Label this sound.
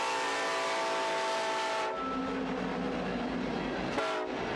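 train horn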